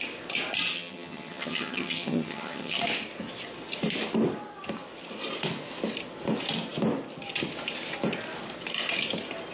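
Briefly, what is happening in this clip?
Hands squishing and smacking raw, seasoned squirrel pieces in a bowl as they mix the dry rub into the meat.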